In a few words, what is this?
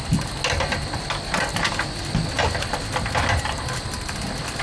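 bicycle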